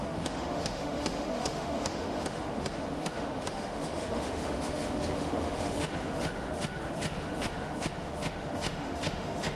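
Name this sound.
power hammer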